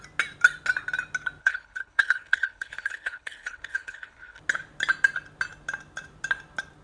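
Metal spoon scraping and tapping against a stainless steel bowl: rapid, irregular clinks, each with a short metallic ring.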